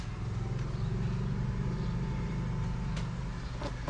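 Steady low hum of running machinery, with a few light clicks over it.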